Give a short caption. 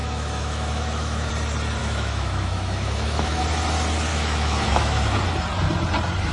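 Land Rover Discovery 4 engine running at low, steady revs under load as the SUV climbs a steep dirt slope and passes close by. A steady low hum that grows slightly louder as it nears.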